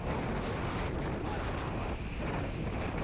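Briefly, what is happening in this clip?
Strong wind buffeting a kitesurfer's helmet-mounted action-camera microphone in a loud, steady rumble, with the board rushing over choppy water underneath.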